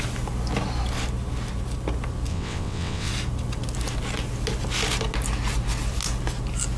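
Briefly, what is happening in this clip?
Cake knife sawing down through a whipped-cream sponge cake, with small scattered scrapes and clicks of the blade against the frosting and cake board, over a steady low hum.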